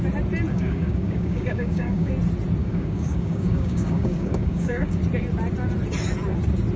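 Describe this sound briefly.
Steady, loud low hum of an airliner cabin's air and engine noise, with faint, indistinct voices of people talking underneath.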